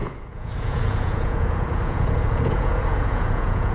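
BMW C650GT maxi-scooter's parallel-twin engine running while ridden, with wind and road noise: a steady low rumble that dips briefly about half a second in.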